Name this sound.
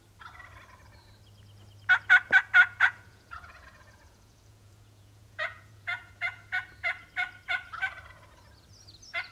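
turkey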